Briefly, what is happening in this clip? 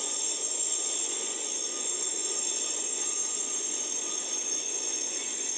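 Freight train rolling steadily past as a long string of open-top coal cars goes by on the rails, with a steady high-pitched squeal over the rumble.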